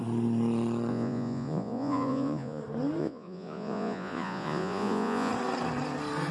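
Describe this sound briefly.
Drift car's engine revving hard and dropping back again and again through a slide, with the tyres squealing on the asphalt.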